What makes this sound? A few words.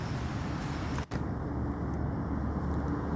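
ambience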